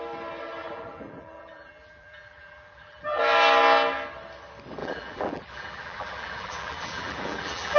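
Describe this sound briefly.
Leslie RS5T five-chime horn on Norfolk Southern's lead locomotive, blowing for a crossing. First a medium blast.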